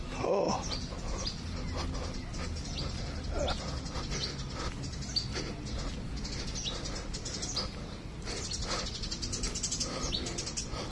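Birds chirping outdoors, with short high calls scattered throughout. A brief, louder low call or cry stands out about half a second in.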